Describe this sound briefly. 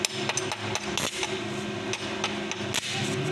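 Stick (arc) welding on rebar: the electrode's arc crackles in many sharp, irregular snaps over a steady low hum.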